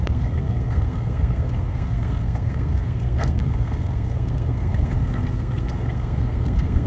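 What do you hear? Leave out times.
Steady low rumble of wind buffeting the microphone on an open riverbank, over faint lapping of water against the rocky shore.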